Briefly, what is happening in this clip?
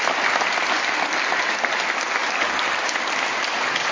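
A choir and audience clapping their hands: long, even applause with no break.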